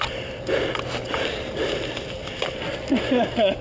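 Mountain bike riding past on a dirt trail: tyres rolling over dirt and dry leaves, with scattered sharp clicks and rattles from the bike. A short burst of voice near the end.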